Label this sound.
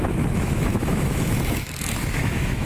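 wind noise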